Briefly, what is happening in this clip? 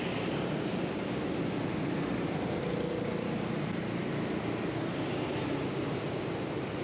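Motorbike engine running steadily under way, with the noise of the surrounding scooter traffic: a continuous low drone with road noise above it.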